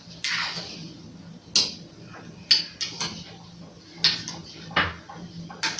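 A metal ladle clinking and scraping against the side of a stainless steel soup pot while stirring, in irregular sharp knocks about once or twice a second.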